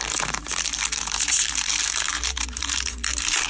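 Wrapper of a Match Attax trading-card booster pack crinkling and tearing as it is ripped open by hand, a dense run of crackles throughout.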